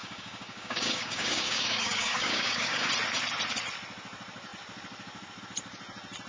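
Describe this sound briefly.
ATV engine idling while the quad sits bogged in deep mud.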